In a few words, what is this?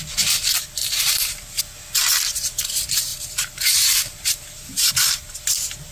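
paper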